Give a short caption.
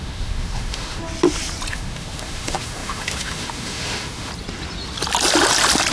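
A hooked mirror carp splashing at the water's surface as it is drawn toward a landing net.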